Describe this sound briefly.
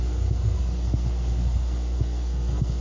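A steady low hum.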